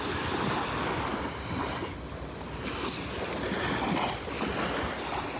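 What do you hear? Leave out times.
Shallow seawater lapping and rippling gently at the shoreline.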